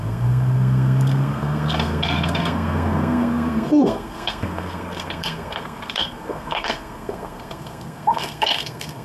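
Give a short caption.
A man chewing a crunchy fried fish nugget with a low hummed "mmm".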